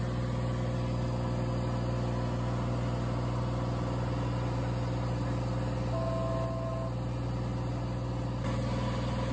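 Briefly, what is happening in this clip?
Cessna 182's piston engine and propeller droning steadily in flight, heard from inside the cabin.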